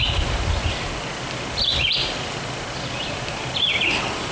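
A bird repeating a short, high chirped call about every two seconds, three times, over faint outdoor background noise.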